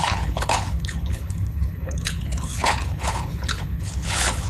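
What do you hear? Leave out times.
Chewing and crunching French fries, with the paper fry carton crinkling in the hands; many short, sharp crackles.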